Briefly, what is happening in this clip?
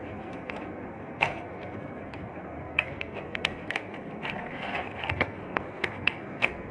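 Irregular sharp clicks and taps of plastic and metal parts being handled and shifted inside an opened projector, coming in quick clusters through most of the stretch, over a steady background hiss.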